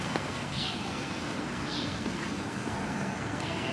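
Steady outdoor street background noise with the hum of traffic, broken by a few short, high chirps.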